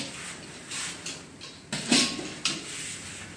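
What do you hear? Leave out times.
Porcelain toilet cistern lid being worked loose and lifted off its tank: a string of scrapes, knocks and hard clinks of ceramic, with rustling of cardboard packing.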